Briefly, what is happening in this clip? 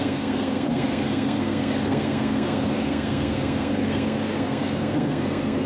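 Chicken pieces and ginger-garlic paste sizzling in hot oil in a nonstick wok as they are stirred with a silicone spatula: a steady hiss, with a low steady hum underneath.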